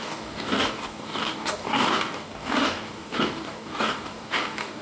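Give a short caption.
A close-up bite into a jalapeño stuffed with cream cheese and crunchy Takis chips.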